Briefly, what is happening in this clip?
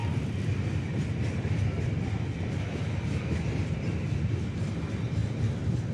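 Wagons of a long coal freight train rolling past on the rails: a steady, unbroken rumble of wheels and wagon bodies.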